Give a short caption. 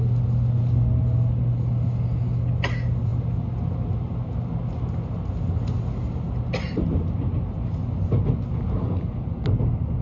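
Shinkansen bullet train heard from inside the passenger cabin, pulling away from a station and gathering speed.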